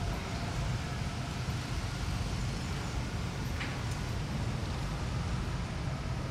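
Steady low rumble of outdoor background noise, with no single sound standing out.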